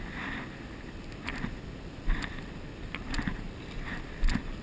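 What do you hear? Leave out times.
Footsteps crunching on gravel and wet snow: a string of short, irregularly spaced steps.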